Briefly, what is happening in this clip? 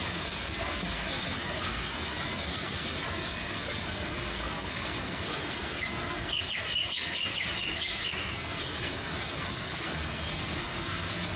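Steady rain, an even hiss with scattered ticks of single drops.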